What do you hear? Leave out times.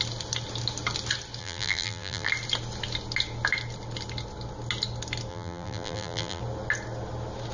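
Hot oil sizzling and crackling in a small nonstick pan as fried boiled eggs are lifted out with a spatula, with scattered sharp pops and clicks.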